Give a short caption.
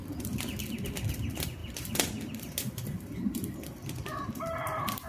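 Wood campfire crackling, with a dense run of sharp pops and snaps over the low rush of the flames.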